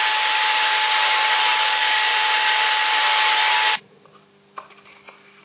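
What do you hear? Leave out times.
Bench table saw running at speed with a steady whine while box-joint fingers are cut on a crosscut sled.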